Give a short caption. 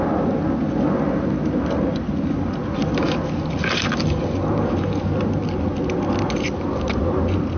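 Dry, dead succulent leaves being stripped off the stems by hand: scattered crackles and scrapes.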